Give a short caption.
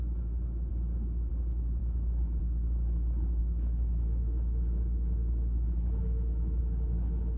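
Hankyu electric train heard from inside the passenger car as it gathers speed out of the station.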